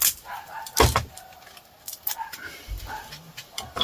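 Small scrap transformers clinking and knocking against each other and the workbench as they are handled, a handful of sharp metallic clicks with the loudest about a second in.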